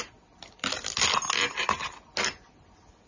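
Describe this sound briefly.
Small goods handled and unpacked by hand on a table: irregular rustling and crinkling of packaging and tags, with light clicks and clinks from zipper pulls and a metal clip.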